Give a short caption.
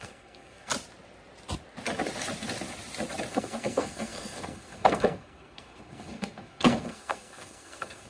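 Long bamboo poles being carried and dragged through leafy undergrowth, rustling, with sharp knocks and clatters as the poles strike each other and are set down on a pile.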